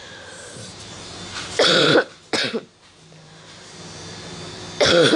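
A person coughing: a quick double cough about two seconds in, then a single cough near the end.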